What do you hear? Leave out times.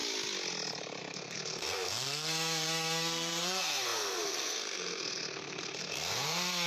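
Stihl MS 382 two-stroke chainsaw revving up and dropping back again and again, in short cuts through the branches of a felled tree.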